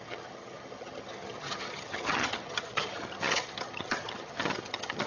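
Crunchy rice crackers being bitten and chewed: irregular crisp crunches starting about one and a half seconds in.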